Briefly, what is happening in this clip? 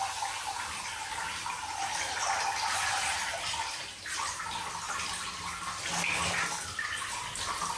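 Bath water splashing unevenly as someone is washed in a tub.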